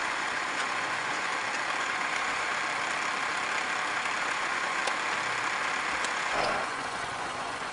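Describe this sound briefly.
Vertical milling machine running with an end mill slotting a metal block held in a machine vise. The cutting noise comes and goes in passes.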